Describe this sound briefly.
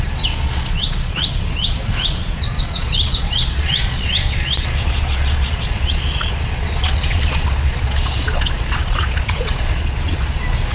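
Outdoor ambience.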